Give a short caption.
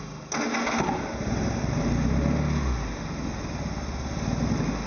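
Race-prepared Ford 1172 four-cylinder sidevalve engine running steadily.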